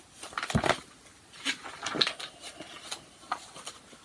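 Paperback picture book being handled and its pages turned: soft paper rustles and light taps, with one louder thump just under a second in.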